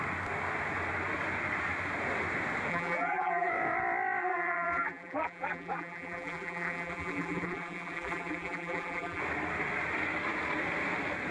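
Water rushing down an enclosed tube water slide under a sliding rider, a steady, muffled rushing noise. About three seconds in, a voice gives a held, wavering cry lasting nearly two seconds, followed by a couple of short cries.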